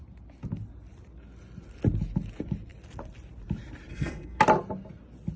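A long knife cutting down through a stacked double burger on a wooden cutting board, with soft crunches and knocks of the blade and bun, the loudest a sharp one about four and a half seconds in.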